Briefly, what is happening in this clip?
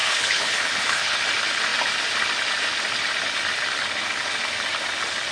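Marinated oxtail pieces sizzling as they sear in hot canola oil.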